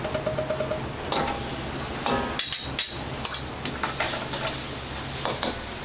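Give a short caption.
Metal ladle clanging and scraping against a wok as food is stirred and tossed over a gas burner.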